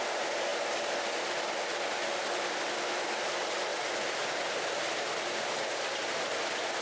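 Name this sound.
running water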